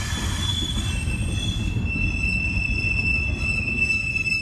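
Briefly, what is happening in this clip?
Double-stack intermodal container train rolling slowly past, a steady low rumble of wheels on rail.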